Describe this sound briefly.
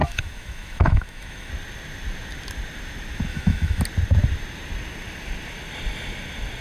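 A few sharp knocks.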